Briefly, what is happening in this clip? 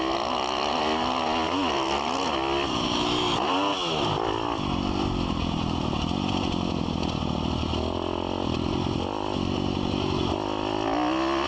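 Pit bike engine heard close up from on the bike, revving up and down repeatedly as it is ridden along a dirt track.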